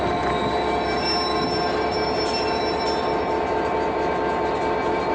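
Class 67 diesel locomotive passing slowly at close range, its EMD two-stroke V12 engine running steadily under a set of constant high-pitched squealing tones.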